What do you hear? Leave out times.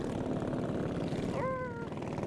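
Mini bike engines running as a pack of mini bikes rides along, the rider's own bike close by, with wind noise on the helmet microphone.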